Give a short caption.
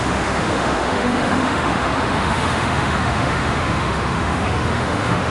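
Steady city street traffic noise, with road vehicles and a bus running close by in slow traffic.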